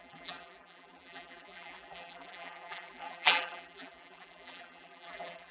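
Scattered faint clicks, about one or two a second, with one sharp knock about three seconds in.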